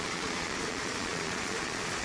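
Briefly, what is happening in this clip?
Small creek waterfall and rapids rushing, a steady roar of water running high and fast after a day of rain.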